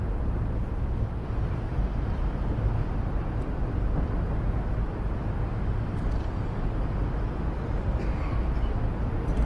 Recording street ambience in Chelsea College of Art parade ground using ambisonic microphone by reynolds microphones